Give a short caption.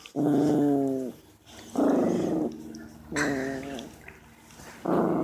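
A dog making its weird sound while being hugged.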